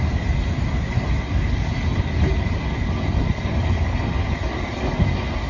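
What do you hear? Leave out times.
Train behind S15 steam locomotive No. 847 rolling over track and pointwork, with a low rumble from the wheels that slowly fades and a thin, steady wheel squeal.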